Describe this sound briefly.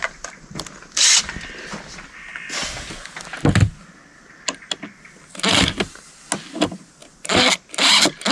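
Woodworking assembly noise on a pine plank frame.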